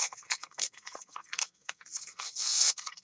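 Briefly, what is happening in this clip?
Gel-printed paper torn by hand in a series of short rips.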